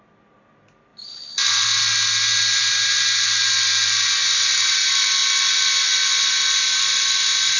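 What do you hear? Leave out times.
Electric drill running as a twist bit bores down into a clear plastic rod held in a vise.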